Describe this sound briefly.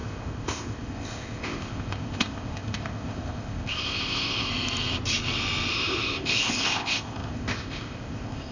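Meal-ticket vending machine taking in a banknote.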